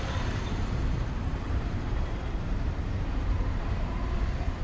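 Steady street traffic noise: a continuous low rumble of passing motor vehicles on a busy city road.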